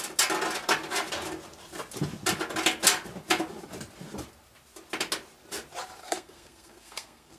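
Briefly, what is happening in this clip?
Sheet-metal furnace flue pipe and its flexible aluminium vent connector being twisted and worked by hand at the joint: irregular scrapes, creaks and short squeaks of metal rubbing on metal, coming in bursts.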